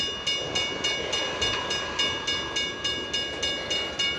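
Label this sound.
freight train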